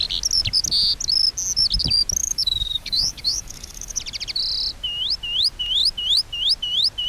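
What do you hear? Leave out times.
Skylark singing: a long, unbroken stream of fast, varied high chirps and trills.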